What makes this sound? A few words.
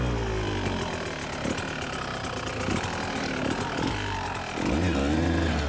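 dirt bike engine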